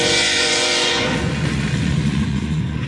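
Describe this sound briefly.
Freight train of tank cars rolling past with a steady low wheel rumble and rail clatter.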